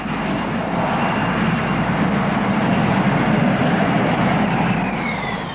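Rolls-Royce Pegasus vectored-thrust turbofan of a Hawker Siddeley Harrier giving a loud, steady jet roar as the jump jet hovers and descends on jet lift for a vertical landing. Near the end the roar fades and a whine falls in pitch as the power comes off.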